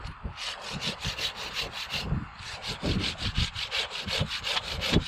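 Hand saw cutting through wood with fast, even strokes, about six a second, starting about half a second in and broken by a short pause a little after two seconds. This is the rough pruning of a freshly dug small-leaf hải châu tree.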